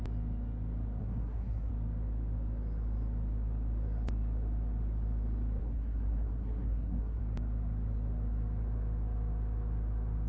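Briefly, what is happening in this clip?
Diesel engine of a Sumitomo SH210 long-arm amphibious excavator running steadily under work, heard from inside the operator's cab as the arm lowers the bucket into the water. A few faint ticks sound over the engine.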